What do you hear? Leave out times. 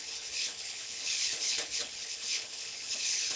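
K'Nex plastic lift mechanism driven by its motors: a steady whir with a faint hum.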